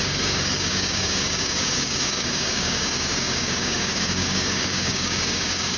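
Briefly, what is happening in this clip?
Valtra N142D tractor engine running steadily, with the hiss of the STARK rotary broom spinning and sweeping grit off the road.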